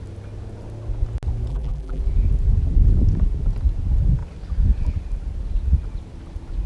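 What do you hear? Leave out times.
Gusts of wind rumbling on the microphone.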